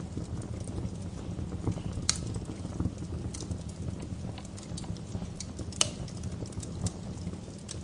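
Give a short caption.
Wood logs burning in an open fireplace, crackling: a steady low rumble of the fire under scattered sharp pops and snaps.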